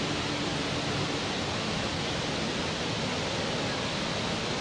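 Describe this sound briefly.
Waterfall and whitewater rapids rushing.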